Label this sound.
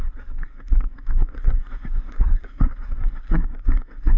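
footsteps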